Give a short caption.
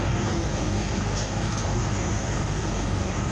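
A safari vehicle's engine running steadily, a low hum under an even rush of noise.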